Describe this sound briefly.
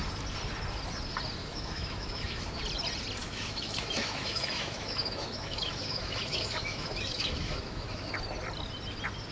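A chorus of small birds chirping and chattering continuously, many short high calls overlapping, over a low rumble.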